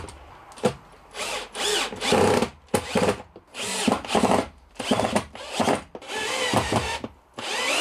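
Cordless drill run in a dozen or so short bursts, its motor whine rising and falling with each trigger pull, working into the metal mounting panel beside a battery-to-battery charger.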